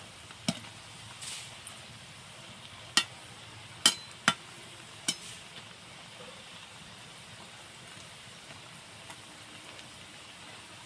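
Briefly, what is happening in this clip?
Koftas deep-frying in hot oil in an aluminium kadai: a steady sizzle.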